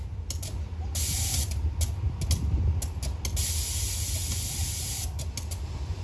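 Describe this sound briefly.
Compressed air hissing from the train's air system in stretches that cut on and off abruptly, over the steady low rumble of an idling diesel locomotive.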